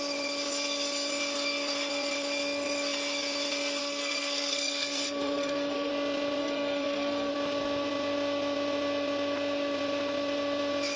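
Table saw running with a steady whine, ripping a strip of 3/4-inch plywood along the fence. About five seconds in the cut ends and the blade spins free, and near the end the next strip goes into the blade.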